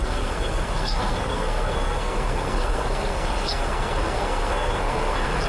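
Steady low outdoor rumble, with a few short, high bird chirps scattered through it.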